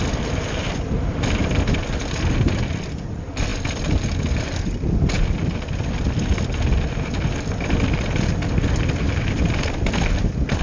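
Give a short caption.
Raw helmet-camera audio of a chainless downhill mountain bike ridden fast down a dirt trail: tyres rumbling over the ground and the bike rattling over bumps, with wind on the microphone. The noise is loud and continuous, with a few brief drops.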